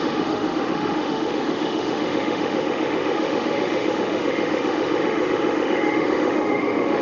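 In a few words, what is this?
RC wheel loader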